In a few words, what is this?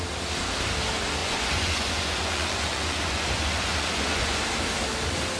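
ocean waves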